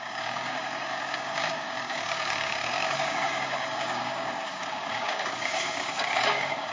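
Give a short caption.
Kubota tractor's diesel engine running steadily under load as its hydraulic sugarcane grab works, with scattered cracks and rustles as the claw scrapes into and gathers a pile of cane stalks.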